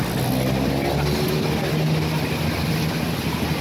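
Street traffic with a motor vehicle's engine running close by: a steady low hum that swells about half a second in and eases off near three seconds.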